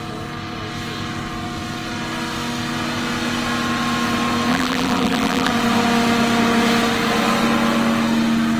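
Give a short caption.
Radio-controlled scale Bell UH-1N / 412 twin Huey model helicopter flying, a steady mechanical whine and rotor hum.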